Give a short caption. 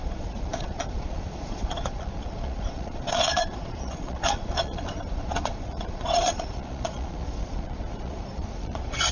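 Thin steel plates of a flat-pack folding camping stove clinking and clicking against each other as they are handled and slotted together, an irregular string of metallic clicks.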